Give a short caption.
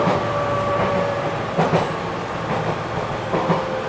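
Enshu Railway 2000-series electric train running, heard from inside the driver's cab: a steady whine that slowly drops in pitch.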